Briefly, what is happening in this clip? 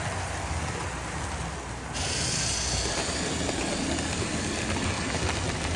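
OO gauge model trains running on the layout track: the steady whirr and rattle of locomotive motors and coach wheels.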